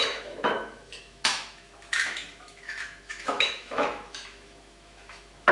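Eggs being cracked against a stainless steel mixing bowl: a series of sharp taps and clinks, some with a short metallic ring, the loudest a little before the end.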